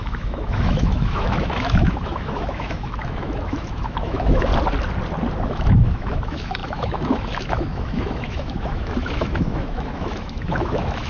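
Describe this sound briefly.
Kayak paddling on a river: paddle blades dipping and splashing, water dripping and trickling, and now and then a louder knock, over a steady rush of wind on the microphone.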